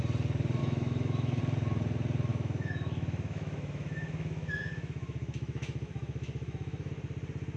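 Motorcycle engine running nearby with a rapid low putter, growing slowly fainter over the second half.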